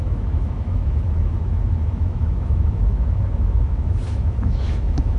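Road noise inside a moving car's cabin on a highway: a steady low rumble of tyres and engine, with a couple of faint clicks early and a few soft swishes about four and a half seconds in.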